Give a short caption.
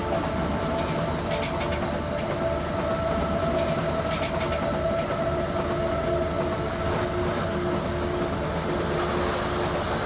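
High-speed electric train running at speed: a steady rumble of wheels on rails with some clickety-clack.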